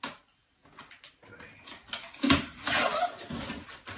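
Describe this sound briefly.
Large cardboard box being handled and opened.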